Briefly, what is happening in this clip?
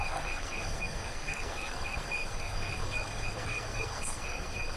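Night ambience of lake water gently trickling and lapping.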